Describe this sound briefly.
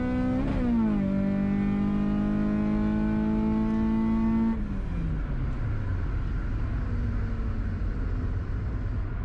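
Tuned Peugeot 406 engine heard from inside the cabin during a drag run.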